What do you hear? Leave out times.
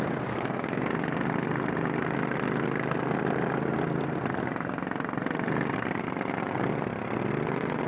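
Racing lawn mower engines running hard, heard from the rider's seat, the pitch rising and falling as the mower speeds up and slows through the turns, with other racing mowers nearby.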